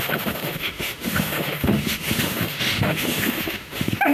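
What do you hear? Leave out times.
A chihuahua puppy giving several short barks while playing and biting at a blanket, with the cloth rustling.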